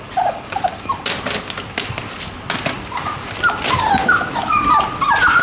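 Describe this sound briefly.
Four-week-old whippet puppies whining and whimpering in short rising and falling cries, hungry for food, with claws scratching on the plywood box walls and newspaper crinkling under their feet.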